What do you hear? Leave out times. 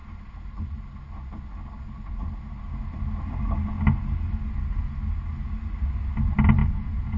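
Car driving, heard through a GoPro Hero camera mounted on the outside of the car.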